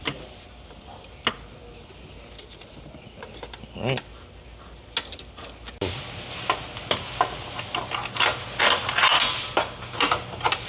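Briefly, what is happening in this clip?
Hand socket ratchet clicking in short irregular runs as the nut on the parking-brake cable equalizer is undone, with light metallic clinks of the cables and hardware being handled.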